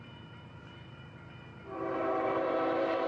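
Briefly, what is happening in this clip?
Multi-tone horn of the lead locomotive, a KCS ES44AC, sounding a series of long blasts broken by two short ones.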